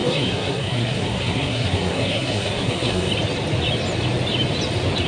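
Steady low outdoor background rumble with faint, scattered bird chirps over it.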